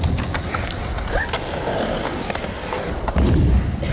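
Stunt scooter wheels and deck rolling and clattering on a skatepark ramp, with scattered clicks and knocks and a louder rumble about three and a half seconds in.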